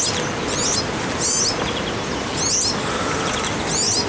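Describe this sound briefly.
European serin singing.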